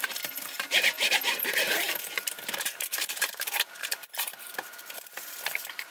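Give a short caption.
Sped-up tile-setting work sounds: rapid scraping and tapping of a trowel working thinset.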